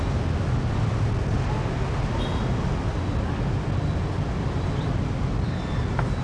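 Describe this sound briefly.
Steady street traffic noise, a constant low rumble of passing engines.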